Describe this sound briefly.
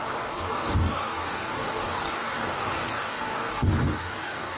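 A steady, even rushing noise.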